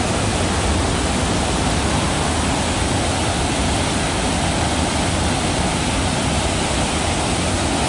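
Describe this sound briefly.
Housatonic River in high flow pouring over a dam and down rocky falls.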